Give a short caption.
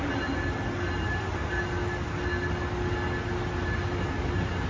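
Tri-Rail double-deck commuter train at the platform.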